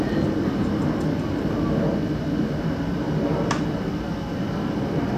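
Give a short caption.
Distant jet airliner on its landing approach, a Boeing 787-10 with Rolls-Royce Trent 1000 engines.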